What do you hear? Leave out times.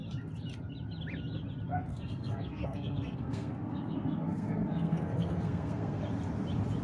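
A flock of goslings and ducklings peeping continuously, many short high peeps in quick runs.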